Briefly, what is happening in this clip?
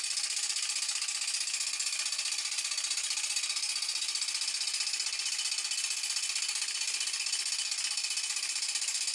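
Homemade single-cylinder model steam engine, built from copper plumbing parts, running fast on live steam: a rapid, even clatter with steam hiss.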